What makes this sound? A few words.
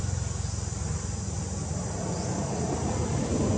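rooster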